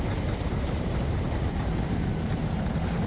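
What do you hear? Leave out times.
Motorcycle engine running at steady road speed with wind rushing over the bike.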